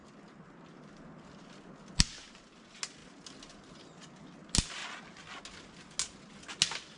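A series of about six sharp knocks or snaps, irregularly spaced, the loudest about halfway through, over a faint steady background.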